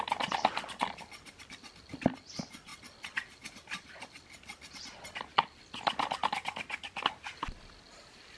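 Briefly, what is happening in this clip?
A small metal scraper scratches old foam-surround residue and glue from the edge of a subwoofer cone and its metal frame, in bursts of quick scratching, clicking strokes.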